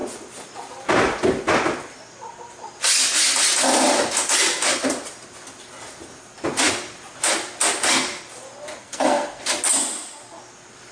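Cordless drill driving screws into a door's hinges in several bursts, the longest starting about three seconds in and lasting about two seconds.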